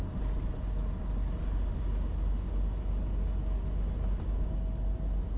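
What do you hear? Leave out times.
Semi truck's diesel engine and road noise heard from inside the cab, a steady deep rumble while cruising at a constant speed, with a faint steady whine over it.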